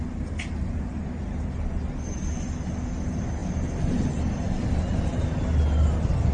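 Street traffic ambience: road vehicles passing, heard as a steady low rumble.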